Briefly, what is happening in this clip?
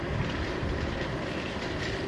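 Wind buffeting a bicycle-mounted camera's microphone, with the low uneven rumble of tyres rolling on asphalt while riding.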